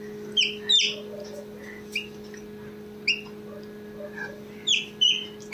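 A chick peeping from inside a pipped chicken egg: about six short, high peeps, each sliding down in pitch, spaced irregularly. A faint, steady low hum runs underneath.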